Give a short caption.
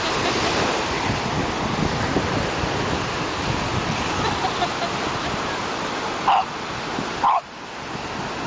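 A French Bulldog's play barks: about eight short single barks, spaced irregularly, over the steady wash of ocean surf and wind on the microphone.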